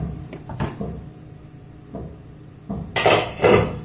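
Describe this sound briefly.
Sharp clicks and clatters at uneven intervals: a hand-held gas lighter clicking at a stove burner, and a glass lid and a kadai knocked against the gas stove.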